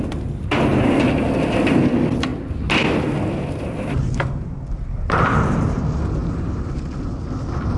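Skateboard riding back and forth on a mini ramp: the wheels rumble over the ramp surface, with a few knocks as the board turns on the walls.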